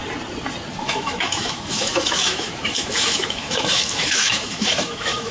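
Footsteps crunching and rustling through dry leaf litter and brush, irregular, getting louder and closer in the second half.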